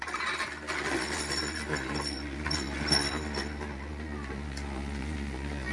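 Mini excavator's diesel engine running steadily under hydraulic load as the bucket scrapes through soil and broken concrete and lifts a full scoop, with scattered knocks of rubble.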